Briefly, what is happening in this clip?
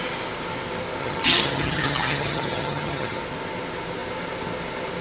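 Steady rumble and hum of a Long Island Rail Road M7 electric railcar running, heard inside its small restroom.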